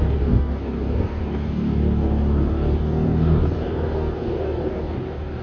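Honda automatic scooter's engine revving as it pulls away from a standstill, then running steadily at road speed.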